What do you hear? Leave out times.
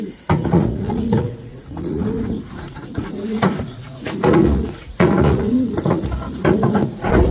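Pigeons cooing, a run of low rounded calls repeated throughout, with scattered sharp clicks and knocks among them.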